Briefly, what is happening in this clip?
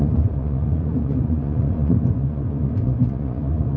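Cabin sound of a 71-923M Bogatyr low-floor tram running along the line: a steady hum and rumble of the drive and wheels on the rails.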